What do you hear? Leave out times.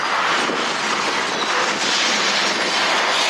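Loaded coal hopper cars of a long freight train rolling past close by.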